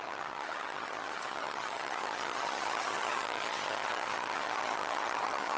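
Street traffic noise: a steady rush of passing cars, growing a little louder toward the end as a car approaches.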